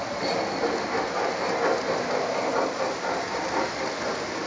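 Model train boxcars rolling past on the track, their wheels rattling steadily on the rails.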